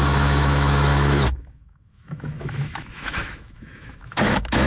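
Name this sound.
power tool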